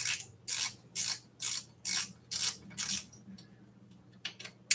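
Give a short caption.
Hand ratchet clicking as the bolts of an e-bike's handlebar stem clamp are tightened.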